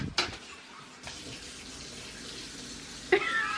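Kitchen tap running into a sink in a steady rush as dishes are washed, after a few short knocks right at the start.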